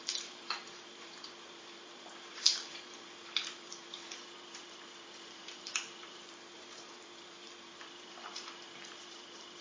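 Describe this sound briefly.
Close-up eating sounds of pizza: scattered wet mouth clicks and smacks from chewing.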